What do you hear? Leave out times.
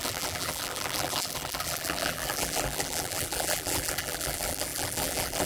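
Electric meat grinder running with a steady low motor hum while it crushes hard lollipops, the candy cracking and crunching densely throughout.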